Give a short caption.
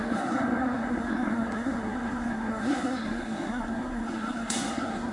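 A steady droning soundscape, several tones held together with a heavy low hum, at an even level like a machine or train running.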